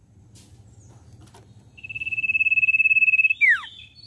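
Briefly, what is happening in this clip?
Young common iora singing: long, level whistles that each end in a sharp downward drop, about six in turn, with scratchy chattering notes between them.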